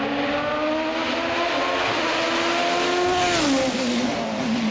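Hill-climb race car accelerating flat out up the course, its engine note rising through gear changes, then passing close by about three and a half seconds in with a sharp drop in pitch as it moves away.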